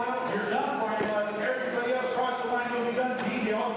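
A race announcer's voice, drawn out and indistinct, calling the race.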